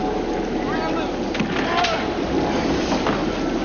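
Steady churning, bubbling water in a hot tub, with short vocal groans over it.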